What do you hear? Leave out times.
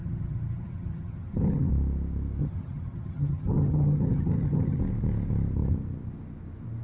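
Deaf Bonce DB-SA2508 8-inch subwoofer playing a bass test track in free air.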